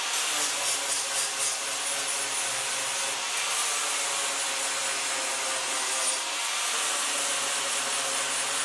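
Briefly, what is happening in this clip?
Electric grinder starting up and grinding down welds in the sheet steel of a 1950 Ford's lower rear quarter panel. The steady grinding is loud, and its high whine dips and rises as the disc bears on the metal.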